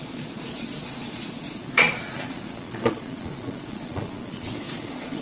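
Dishes and cutlery clinking in a kitchen: one sharp, ringing clink about two seconds in, then two lighter knocks about a second apart, over steady low background noise.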